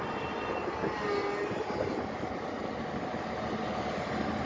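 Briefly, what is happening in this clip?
Hyundai R210 hydraulic excavator's diesel engine running steadily under load as the machine travels on its steel crawler tracks.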